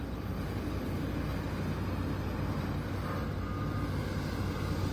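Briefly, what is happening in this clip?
Heavy diesel truck engine running steadily, while a reversing alarm beeps in three short runs of a few beeps each.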